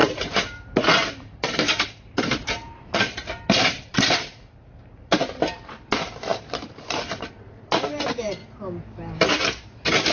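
Steel shovel blade repeatedly jabbed into stony, gravelly soil, each stroke a sharp clink and scrape of metal on rock, about two strikes a second with a brief pause near the middle.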